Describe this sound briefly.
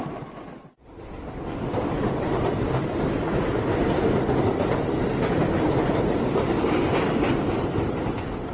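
Subway train running.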